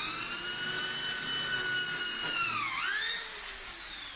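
Cordless drill boring a bolt hole through the bed's laminated top panel: a steady high motor whine that dips briefly about two and a half seconds in, then falls steadily in pitch as the motor winds down near the end.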